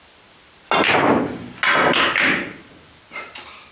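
A pool cue strikes the cue ball about a second in. Over the next second and a half come several sharp clicks of billiard balls hitting one another, then a fainter knock near the end.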